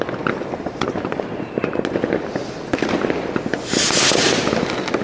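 Firecrackers crackling and popping in quick irregular succession, with a louder hissing burst about three and a half seconds in, fading out near the end.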